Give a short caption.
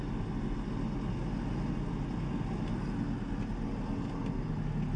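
Backhoe loader's diesel engine running steadily, heard from inside the cab as it drives, its pitch shifting a little a few times.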